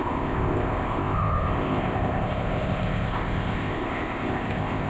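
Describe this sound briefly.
An MTZ (Belarus) tractor's diesel engine running steadily under way on a dirt track, heard from the driver's seat with the cab rattling along.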